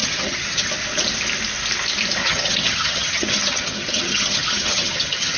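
Kitchen tap running in a steady stream into a stainless steel sink, splashing over a bunch of fresh herbs that are rinsed and turned under it by hand, with small irregular splashes throughout.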